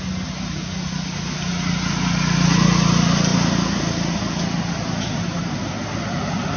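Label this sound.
vehicle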